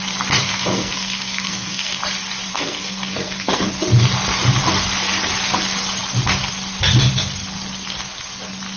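A tadka of mustard seeds, dal, spices, cashews and slit green chillies sizzling in hot oil and ghee in a small aluminium kadai. There is a steady hiss with scattered clicks and a few light knocks as it is stirred.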